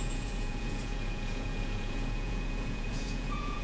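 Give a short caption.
Cabin sound of a 1998 New Flyer C40LF bus with a Cummins C Gas Plus engine converted to burn part hydrogen and part natural gas: a steady low rumble with a constant whine and light rattles.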